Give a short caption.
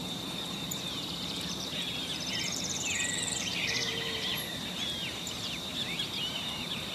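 Natural countryside ambience: a steady high-pitched insect buzz under a busy chorus of small bird chirps.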